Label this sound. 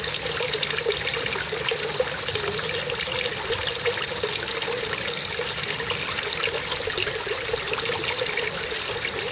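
water feature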